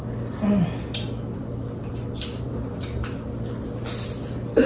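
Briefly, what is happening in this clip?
Eating a Cajun seafood boil with the hands: wet squelching and scattered sharp clicks of seafood shells being worked open, with chewing.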